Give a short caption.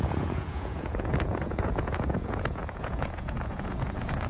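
Tiller outboard motor on a small aluminium boat running steadily under way.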